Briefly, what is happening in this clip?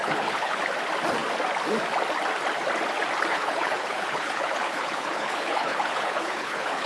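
Shallow woodland stream running steadily over rocks.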